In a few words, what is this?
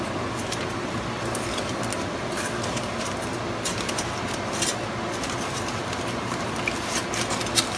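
aluminium foil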